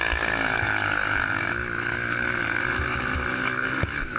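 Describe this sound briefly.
Youth race quad's engine revving hard, its pitch rising and falling over and over with the throttle, with knocks and rattles from the ride over rough ground.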